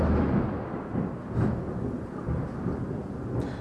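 Rain with a low rolling rumble of thunder, loudest at the start and slowly easing off.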